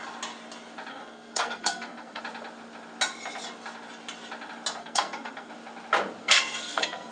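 A utensil knocking and scraping against the inside of a stainless-steel stockpot while chicken bones are fished out of the hot broth: irregular sharp clinks about every second, over a steady low hum.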